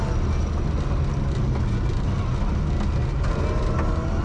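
Ford Escort Mexico rally car's engine running hard at speed, heard from inside the stripped cabin, over a steady rush of gravel and road noise from the tyres on a loose forest track.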